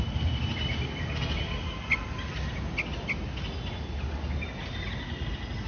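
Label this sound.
bulbul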